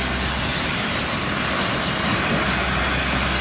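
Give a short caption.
A steady low engine drone.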